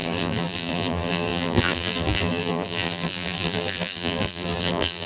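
Dragon fruit bread dough being kneaded by hand on a tabletop: irregular soft squishes and pats of the still slightly wet dough, with a sharper thump about two seconds in.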